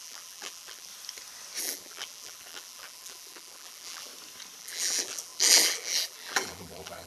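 Close-miked slurping of spicy cold noodles with young radish kimchi sucked up from chopsticks, loudest about one and a half seconds in and again from about four and a half to five and a half seconds in, with small wet mouth clicks of chewing between.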